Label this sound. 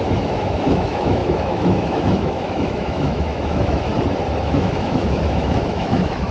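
freight train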